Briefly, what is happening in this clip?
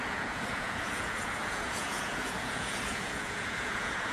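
Steady, even noise of highway traffic passing.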